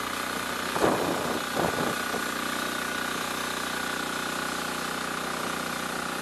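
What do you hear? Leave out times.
Homemade bandsaw sawmill running on its diesel engine, with a steady engine hum and a high blade whine.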